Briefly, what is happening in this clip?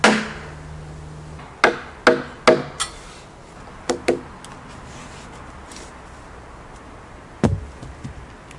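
A hammer striking a wooden block held against a metal tube, driving the tube into a drilled hole through a wooden beam. Sharp wooden knocks come in runs of several quick blows with short pauses between the runs.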